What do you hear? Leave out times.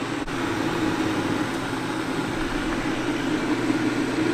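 An electric motor of a commercial juicing machine runs steadily and loudly.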